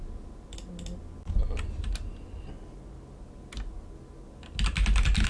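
A few faint scattered clicks, then computer keyboard typing that starts about four and a half seconds in, a quick run of key clicks.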